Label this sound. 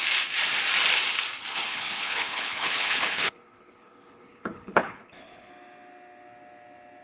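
seaweed crumbling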